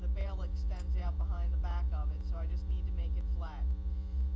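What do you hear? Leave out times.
Loud, steady electrical mains hum with a buzz of overtones above it. Faint wavering pitched sounds come and go over it.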